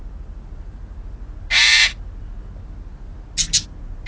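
Bird squawking: two harsh, raspy calls about two and a half seconds apart, with two quick high chirps just before the second.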